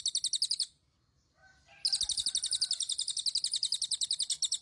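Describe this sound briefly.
Cililin (crested jay) singing in repeated bouts of fast, high rattling trills.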